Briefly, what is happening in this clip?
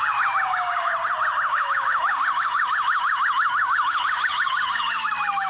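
Several police sirens of a motorcade escort sounding together.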